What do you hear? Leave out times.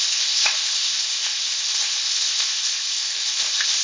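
Parboiled chicken pieces sizzling as they fry in oil in a pan, a steady hiss.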